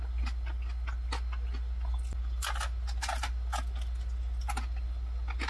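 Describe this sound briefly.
Close-miked eating sounds.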